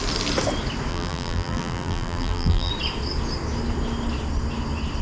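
Riverbank ambience: a steady low rumble with faint, repeated high chirping of insects and birds, and a brief knock about half a second in.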